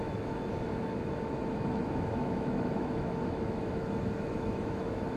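Forklift running: a steady mechanical hum over a low rumble, with a constant mid-pitched whine.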